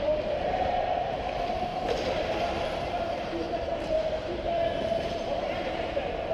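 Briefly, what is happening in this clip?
Youth ice hockey play heard on the ice: skate blades scraping and cutting.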